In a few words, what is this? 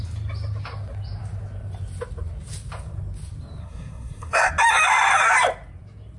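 rooster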